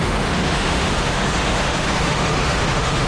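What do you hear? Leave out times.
Soyuz-2.1b rocket's kerosene-oxygen engines firing at ignition and liftoff: a loud, steady rocket roar that holds throughout.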